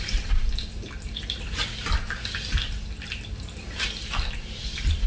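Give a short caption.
Mostly quiet room with faint, scattered taps and soft thuds of sneakers stepping and pushing on an exercise mat during resistance-band glute exercises.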